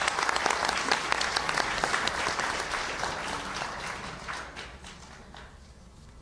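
Audience applause: many hands clapping, dying away over the second half.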